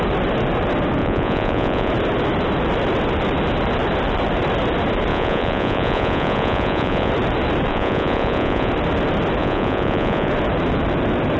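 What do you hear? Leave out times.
Steady rush of airflow and electric ducted-fan noise from an E-flite F-15 RC jet in flight, picked up by a camera riding on the jet's back. The noise holds at one even level throughout, with no distinct whine.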